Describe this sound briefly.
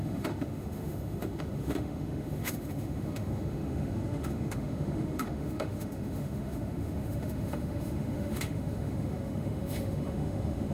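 Scattered small clicks and taps as a screwdriver and wires are worked into the extractor fan's terminal connector, over a steady low rumble with a faint steady hum.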